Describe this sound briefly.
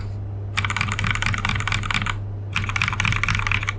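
Typing on a custom 60% mechanical keyboard with lubed Gateron Milky Top Black linear switches, a polycarbonate plate and DSA keycaps in a plastic case.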